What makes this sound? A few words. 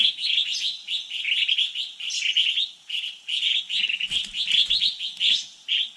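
songbird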